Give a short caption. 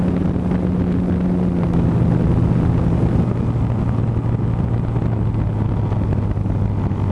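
Radio-controlled Sopwith Camel model's engine and propeller running steadily in flight.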